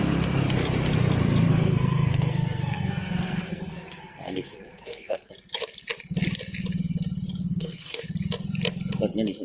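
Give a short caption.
Small motorcycle engine running while riding along a narrow lane.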